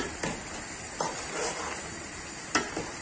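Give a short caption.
Diced eggplant frying in hot oil in a steel pan, a steady sizzle, while a metal spoon stirs chopped tomatoes in a large stainless pot, clinking sharply against it a few times.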